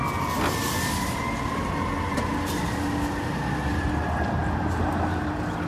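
Fire engine siren, a single tone sliding slowly lower over several seconds, over the steady low rumble of street traffic.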